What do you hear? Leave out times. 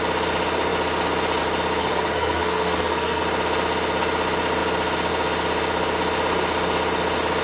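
Hoover Dynamic 1400 front-loading washing machine running, its drum turning with a steady motor hum and whine that holds at one level.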